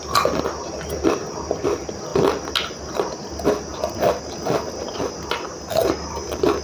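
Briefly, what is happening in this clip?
Close-up eating sounds from a person eating khichdi by hand: wet chewing and lip smacks, with crunches of fried papad and sticky squishing as fingers mix the rice in a steel plate. The sounds come as many short smacks and crunches at an irregular pace.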